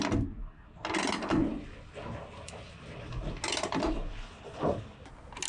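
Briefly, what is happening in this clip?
Ratchet wrench tightening a 3/8-inch grade 8 hex-head bolt, clicking in quick repeated strokes.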